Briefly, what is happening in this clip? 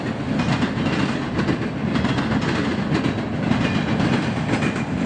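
Nathan K3 five-chime air horn on a Union Pacific EMD SD70M locomotive sounding for a grade crossing: a blast, a shorter blast.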